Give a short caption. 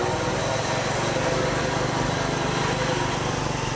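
Motor scooter engine running under way, with wind rushing over the microphone.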